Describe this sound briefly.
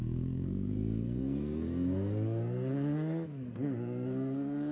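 A 2007 Yamaha FZ6 Fazer S2's 600 cc inline-four running through a Scorpion Factory Oval slip-on exhaust with the baffles (dB killers) removed. It revs up hard from near the camera, climbing in pitch with sudden breaks at the gear changes, and fades off.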